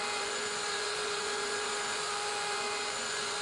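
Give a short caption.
WorkBee CNC router's spindle running with a steady whine while a small end mill cuts into 6061 aluminium plate.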